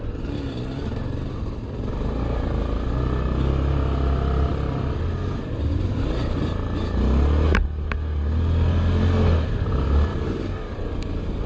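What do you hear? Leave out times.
ATV (quad) engine running and revving up and down as the quad is ridden along a rough dirt trail.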